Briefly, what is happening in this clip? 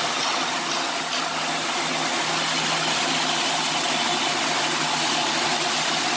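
Shielded metal arc (stick) welding: the arc hissing and crackling steadily, with a steady machine hum underneath.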